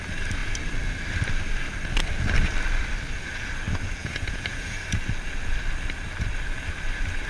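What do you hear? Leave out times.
Mountain bike rolling fast down a dirt trail: a steady rumble of knobby tyres on dirt and wind on the microphone, under a steady higher buzz from the bike. Scattered clacks and knocks sound as the bike hits bumps.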